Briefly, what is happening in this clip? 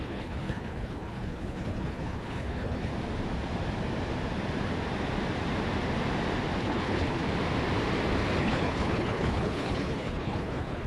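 Rough seawater surging and washing against the rock wall, a steady rushing noise, with wind buffeting the microphone.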